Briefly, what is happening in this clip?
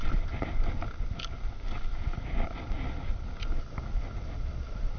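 Wind buffeting the microphone as a low, rough rumble while cross-country skis swish along groomed snow tracks.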